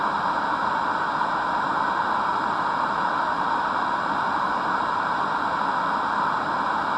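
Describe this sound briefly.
Steady, unchanging static hiss, narrow and mid-pitched, with a faint steady tone at its centre.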